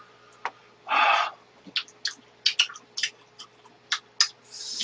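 Close-up eating sounds: a breathy burst about a second in, then a quick run of sharp clicks of chewing and mouth noises, and a high hiss near the end.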